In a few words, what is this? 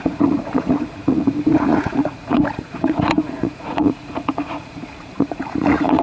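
fish splashing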